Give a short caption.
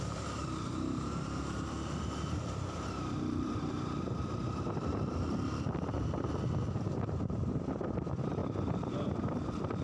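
Honda Verza 150's single-cylinder engine and road noise heard from the rider's seat as the motorcycle rides through town traffic.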